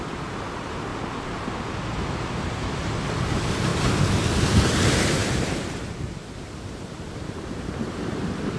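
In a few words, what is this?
ocean waves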